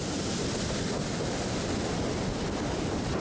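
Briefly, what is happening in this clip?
Storm surf breaking and rushing up a sand beach, with strong wind buffeting the microphone; a loud, steady rumble.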